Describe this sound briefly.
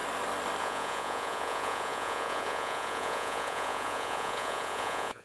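Bench grinder running with its wire wheel brushing the rust and brake dust off a drum-brake self-adjuster screw: a steady brushing noise over the motor's hum.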